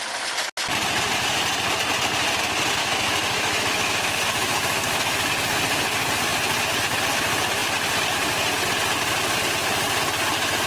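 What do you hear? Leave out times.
Small Captain tractor's engine running steadily under load while its front-mounted reaper cuts standing wheat, the cutter bar clattering along with the engine.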